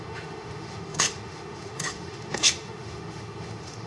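Metal spoon scraping and clinking against a stainless steel bowl while stirring sliced raw beef in its marinade: a few short scrapes spaced about a second apart.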